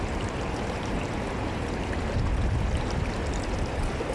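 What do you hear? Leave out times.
A mountain stream running faintly and steadily.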